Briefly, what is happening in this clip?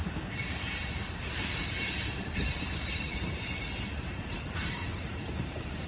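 Coal hopper cars of a freight train rolling past: a steady low rumble of wheels on rail, with clacks over the rail joints and faint high-pitched wheel squeal coming and going.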